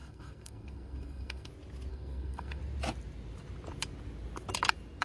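Light metallic clicks and taps as steel bar nuts are fitted by hand onto a chainsaw's bar studs, with a quick run of clicks about four and a half seconds in.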